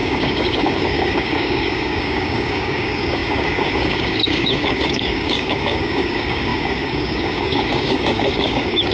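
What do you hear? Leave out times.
Outdoor bush ambience: a steady insect drone under many short bird chirps.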